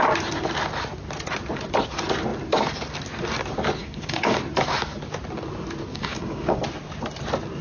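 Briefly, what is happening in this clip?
Pages of a book being turned one after another: quiet, irregular paper rustles and flicks.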